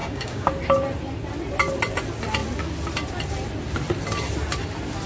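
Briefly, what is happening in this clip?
Wooden pestle knocking in a large clay mortar while a mango salad is pounded.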